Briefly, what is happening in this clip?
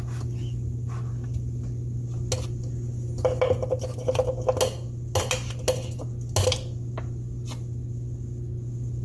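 Metal spoon knocking and scraping against a plastic ice cream tub and a blender cup while ice cream is scooped in.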